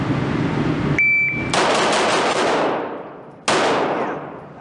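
A shot timer gives one steady high beep. About half a second later a Bul Armory 2011 pistol fires five fast shots, about a fifth of a second apart, each ringing out in the small indoor range. One more shot follows about a second after the string.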